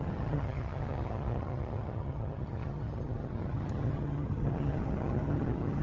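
Surf washing onto a beach, with wind buffeting the microphone in a steady low rumble.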